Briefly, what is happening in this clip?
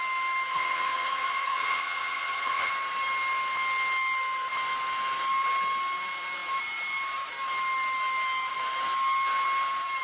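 Router mounted under a bench top running at a steady high-pitched whine with a hiss as strips of wood are fed past the bit. The whine dips slightly a few times.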